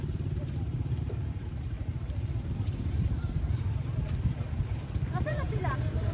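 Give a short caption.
Outdoor street ambience: a steady low rumble.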